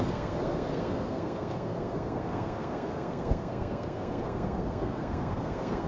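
Wind buffeting the microphone on a boat under way: a steady low rushing noise, with a single dull knock about three and a half seconds in.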